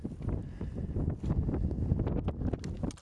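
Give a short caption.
Wind buffeting the microphone and footsteps brushing through heather.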